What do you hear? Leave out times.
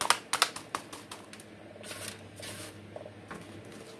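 Irregular clicks and rattles of bark chips knocking against a thin clear plastic cup and a plastic tray as an orchid is potted by hand. There are brief rustling sweeps of loose bark across the tray.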